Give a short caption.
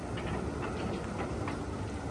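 Narrow-gauge steam locomotive hauling a goods train past at close range: hissing steam and exhaust with sharp clicks from the wagon wheels over the rail joints.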